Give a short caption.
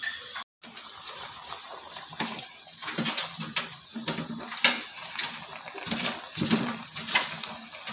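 Fish and pumpkin soup boiling in an aluminium pot, with scattered knocks and rustles as leafy greens are pushed into the pot by hand.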